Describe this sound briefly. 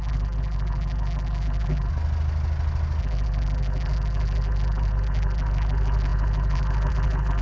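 Tractor engine idling steadily, a constant low even-pulsed running sound with a few faint knocks and scrapes over it.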